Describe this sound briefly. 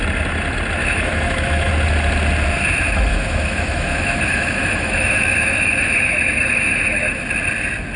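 Paramotor engine and propeller running in flight with wind rushing past.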